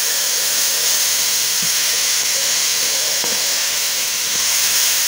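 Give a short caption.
Grated carrots sizzling steadily as they fry in an aluminium karahi.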